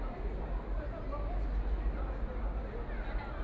Wujiaochang, Shanghai - Walking in the shopping mall
From the Plaza to the underground mall department stores, The crowd, Binaural recording, Zoom H6+ Soundman OKM II
22 November 2013, 18:40